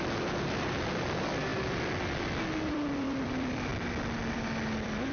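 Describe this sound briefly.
Sport bike engine under a constant rush of wind.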